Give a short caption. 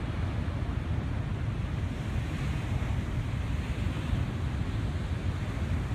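Heavy surf breaking over rocks and surging up a sandy beach.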